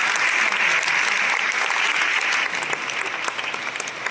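Audience applauding. The clapping is dense for the first two and a half seconds or so, then thins out into scattered separate claps.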